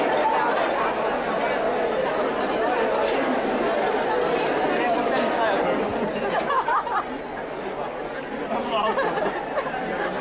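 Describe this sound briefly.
Crowd chatter in a large hall: many diners talking at once, a steady wash of overlapping voices with no single voice standing out.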